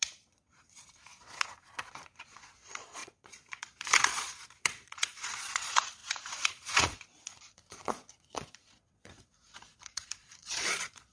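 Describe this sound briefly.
A plastic blister pack with a cardboard backing is handled, with scattered short rustles and clicks.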